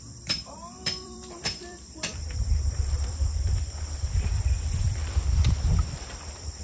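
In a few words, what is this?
insects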